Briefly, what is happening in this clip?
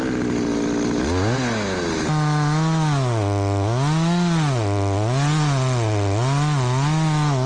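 Petrol chainsaw running at high revs while cutting pine, its pitch sagging and recovering as the chain bites into the wood.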